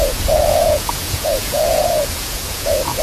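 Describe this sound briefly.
Spotted dove cooing: short low coos in repeated phrases of two or three, with brief pauses between phrases.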